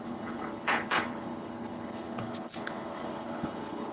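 A few short clicks and rustles of food containers being handled in an open refrigerator, about a second in and again near three seconds, over a steady low hum.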